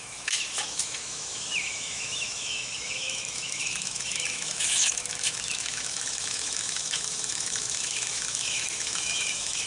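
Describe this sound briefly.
A songbird singing repeated short, chirpy phrases.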